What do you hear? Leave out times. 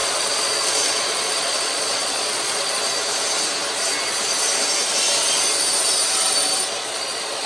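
DeWalt compact jobsite table saw with a 15-amp motor running at speed, its blade ripping through a thin board. A steady, dense whine and cutting noise.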